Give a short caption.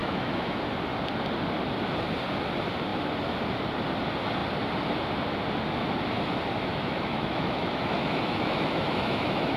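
Ocean surf breaking and washing among rocks on a rocky shore, a steady rushing with no single wave standing out. It sounds dull and muffled at the top end, through tape put over the microphone against the wind.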